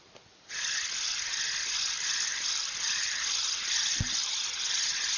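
Spinning reel being wound in: a steady fast rattling whir of the reel's gears starting under a second in, with a single dull knock about four seconds in.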